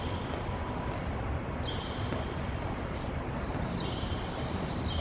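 Steady background hiss and hall noise on an old camcorder recording, with a higher-pitched hiss that comes and goes every second or two.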